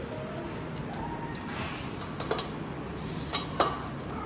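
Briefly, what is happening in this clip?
Stainless steel murukku press and bowl clinking as dough is packed into the press cylinder by hand: a handful of sharp metal knocks, irregularly spaced, over a steady background hiss.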